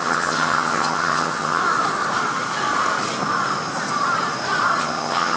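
Crows cawing in the trees, many calls overlapping into a continuous chorus.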